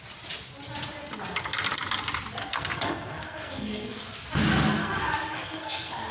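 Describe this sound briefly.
People talking in the background.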